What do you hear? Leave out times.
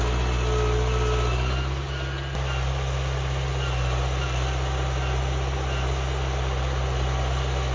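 Diesel engine of heavy earthmoving machinery running steadily at a low, even pitch.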